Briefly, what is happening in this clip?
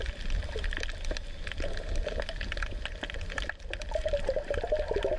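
Water swirling and rushing around a camera filmed underwater, a steady muffled wash with a heavy low rumble and a few brief knocks.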